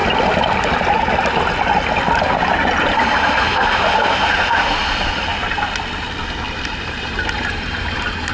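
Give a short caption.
Underwater scuba sound.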